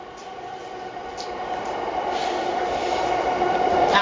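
Running sound of a JR East E233 series electric train heard from inside a motor car: a steady hum and rail noise that grow steadily louder.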